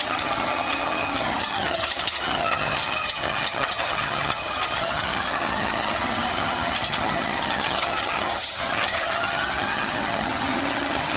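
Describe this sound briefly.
Peterbilt natural-gas garbage truck with an Amrep automated side-loader arm: the engine and hydraulics rise in pitch and fall back again and again as the arm grabs, lifts and dumps the curbside carts, with a few knocks along the way.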